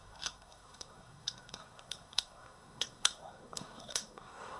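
Steel padlock being handled in the fingers: a dozen or so small, sharp metallic clicks at irregular intervals, the loudest a little after three seconds and again about four seconds in.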